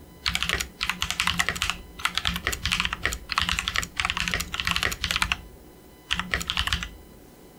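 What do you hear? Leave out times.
Fast typing on a custom 60% mechanical keyboard with lubed and filmed Feker Holy Panda tactile switches, PBT keycaps, an aluminium plate and a plastic case.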